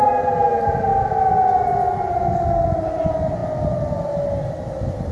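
Civil-defence sirens sounding for a siren test, winding down: several tones slide steadily lower in pitch together and fade away at the end.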